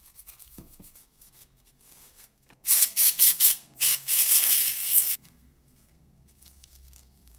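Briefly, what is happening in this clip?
Computer parts being handled and rubbed during a deep clean, with scattered light clicks and scrapes.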